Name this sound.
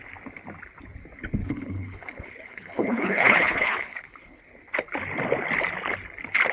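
kayak paddling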